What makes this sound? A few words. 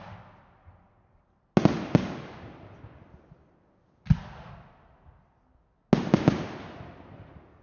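fireworks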